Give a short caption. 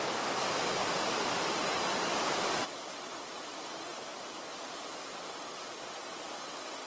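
Water pouring over the tiers of a stone cascade fountain, a steady rushing splash.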